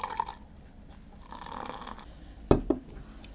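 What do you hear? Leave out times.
Beer poured into a glass in two short fizzing spells.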